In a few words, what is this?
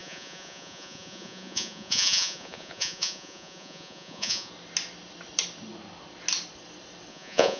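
wind-up toy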